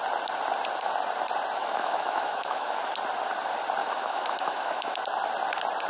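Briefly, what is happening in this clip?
Steady rain falling on open water, a constant hiss, with scattered sharp taps of drops striking close by.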